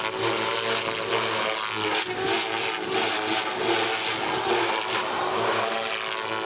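Devil 380 Fast radio-controlled helicopter in flight: a steady whine from its motor and rotor, the pitch drifting up and down as it manoeuvres.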